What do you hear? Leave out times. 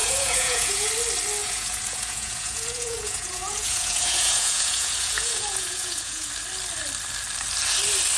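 Masala-coated fish shallow-frying in oil in a nonstick pan.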